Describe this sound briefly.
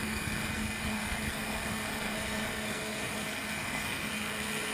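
Personal watercraft engine running steadily at cruising speed: an even engine drone over a constant rushing of wind and water.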